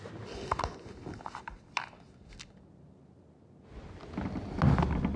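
A few soft, sharp clicks and small rustles in a quiet room, with about a second of dead silence in the middle and the loudest click near the end.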